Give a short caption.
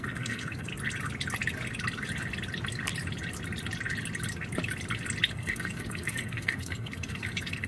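Used engine oil running from the drain hole of a Ford Excursion V10's oil pan in a thin stream into a drain pan, a steady trickle with a patter of drips.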